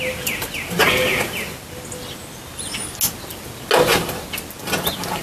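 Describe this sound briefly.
Flathead screwdriver being worked into the seam of a toaster's top, giving scattered sharp clicks and scrapes of the blade on the housing.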